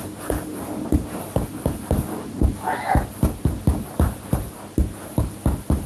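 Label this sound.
touchscreen taps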